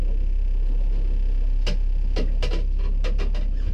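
A steady low rumble aboard a small aluminium fishing boat, with a run of sharp knocks and clicks starting about two seconds in.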